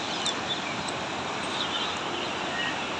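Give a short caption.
Steady rush of fast-flowing floodwater.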